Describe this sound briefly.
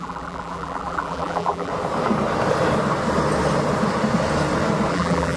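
Passenger train approaching and passing through a station at speed.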